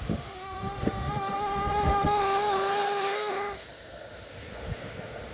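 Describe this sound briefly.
Kyosho Inferno Neo ST Race Spec RC stadium truck running fast over heavy sand, its motor giving a steady high-pitched buzz that grows louder as it passes close.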